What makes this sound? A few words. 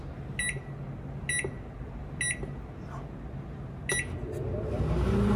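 microwave oven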